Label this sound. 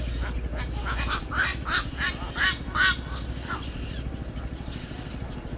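egret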